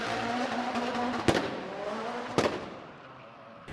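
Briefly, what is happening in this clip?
Ford Focus RS RX rallycross car's turbocharged four-cylinder engine revving hard, its pitch rising and falling again and again, over tyre squeal as it drifts and spins its wheels in a burnout. A few sharp cracks stand out above the engine.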